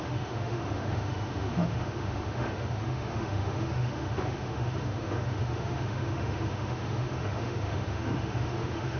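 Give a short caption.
Arçelik 3886KT heat-pump tumble dryer running, with laundry tumbling in the drum: a steady low hum that keeps an even level throughout.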